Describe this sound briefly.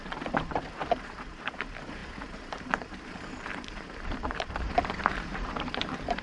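Electric mountain bike ridden over a rough trail: tyres crunching on gravel and stones under a steady rumble, with many sharp rattles and knocks from the bike.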